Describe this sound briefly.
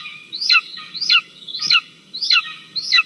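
Golden eaglet giving food-begging calls.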